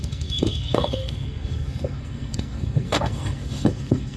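Wooden brick mould knocking and thudding against sandy ground during hand-moulding of clay bricks, a few scattered knocks with two sharp ones close together near the end.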